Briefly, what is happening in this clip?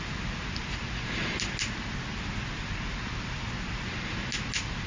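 Four pairs of sharp plastic clicks, each a button pressed and released, at uneven intervals: the remote of a wireless scooter turn-signal light being pressed to switch the light between modes.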